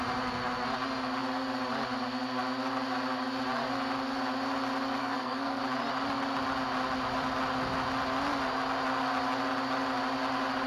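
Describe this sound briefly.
Bug GPS quadcopter drone's motors and propellers whining in flight, a steady pitched hum with higher overtones that wavers briefly now and then as the drone adjusts its hover.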